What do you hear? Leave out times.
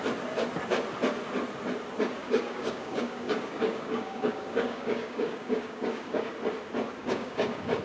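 BR Standard 4 4-6-0 steam locomotive 75078 pulling away with its train, its exhaust beats coming in a steady rhythm throughout.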